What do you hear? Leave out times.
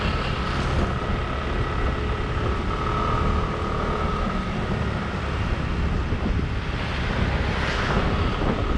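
Wind buffeting the microphone of a moving bike, a dense steady rumble, with the noise of the ride and the road underneath.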